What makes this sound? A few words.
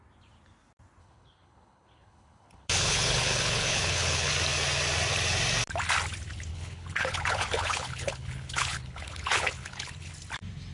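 water splashing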